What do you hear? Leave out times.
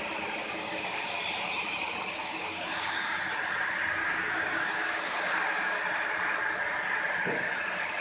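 Horizontal band sawmill running and cutting through a live-edge suar wood log: a steady, loud mechanical din with steady high tones from the blade.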